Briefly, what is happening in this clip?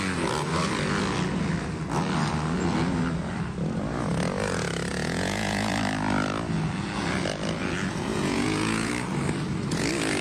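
Several MX1 motocross bikes racing, their engines revving up and down as they take the jumps, with overlapping engine notes rising and falling in pitch.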